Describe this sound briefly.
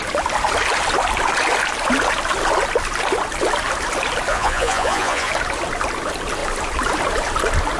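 Small waves lapping and trickling against a rocky lake shore, with scattered little splashes.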